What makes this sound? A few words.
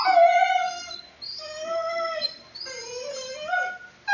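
dog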